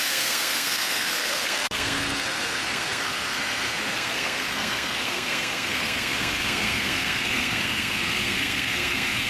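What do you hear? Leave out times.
Model trains running on layout track.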